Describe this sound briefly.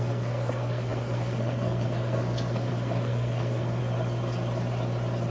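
Aquarium pump running: a steady low hum with water bubbling and trickling, and faint small ticks scattered through it.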